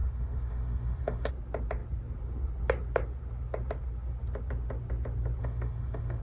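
Irregular clicks of the buttons on an ARRI L5-C LED Fresnel's control panel, pressed one after another to step through its DMX program modes, over a steady low hum.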